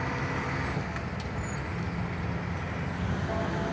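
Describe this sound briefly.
Cab interior sound of a Scania 143 truck's V8 diesel engine pulling on the road, with steady tyre and road rumble.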